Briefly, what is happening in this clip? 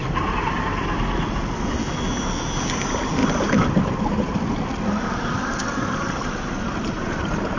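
A Traxxas TRX-6 6x6 RC crawler's electric drive whining as it wades through a shallow rocky stream, over steady rushing and splashing water.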